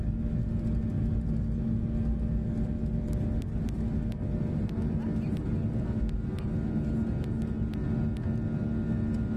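Airliner's engines at takeoff power heard inside the cabin during the takeoff roll: a loud, steady rumble with a steady hum, and short clicks and rattles from about three and a half seconds in.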